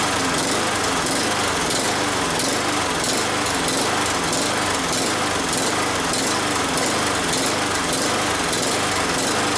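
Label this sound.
lawn mower engine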